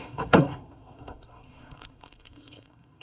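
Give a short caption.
Hands handling a tumble dryer's sheet-metal heater housing against the machine's back panel.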